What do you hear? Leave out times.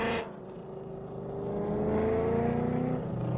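A car engine accelerating hard through the gears, heard from inside a car.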